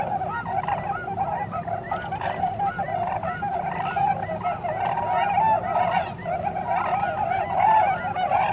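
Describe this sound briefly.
A large flock of wild geese calling continuously: a dense chorus of many overlapping honks with no break.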